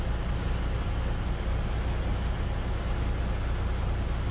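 Grain semi truck's diesel engine running, heard from inside the cab as a steady low drone while the truck creeps along.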